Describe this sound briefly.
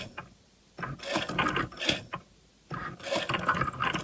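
Cricut Maker engraving an aluminum bracelet: the carriage motors move the engraving tip in short, irregular starts and stops as it scratches the metal.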